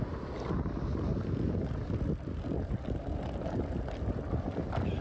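Wind buffeting the microphone of a camera being ridden along a footpath: a loud, gusty low rumble with no clear pitch.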